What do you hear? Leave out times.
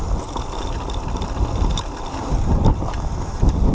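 Mountain bike ride on a dirt trail heard from a GoPro on the rider: rumbling wind noise on the camera's microphone and tyres on dirt, rising and falling, with short rattles and clicks from the bike over bumps.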